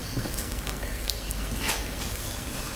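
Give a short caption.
Wooden spatula folding meringue into sponge-cake batter in a bowl: faint soft squishing and swishing strokes, with a few light ticks.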